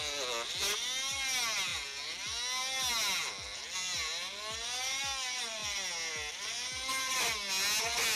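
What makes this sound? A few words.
motor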